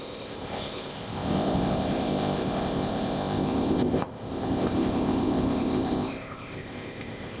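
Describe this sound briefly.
Table saw running and cutting through the walls of a closed cedar box to split it into lid and body, the box turned between passes.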